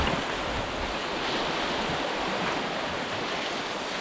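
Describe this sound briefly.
Rushing white water of a shallow river rapid heard from the cockpit of a kayak, with water splashing over the bow and low buffets of wind on the microphone.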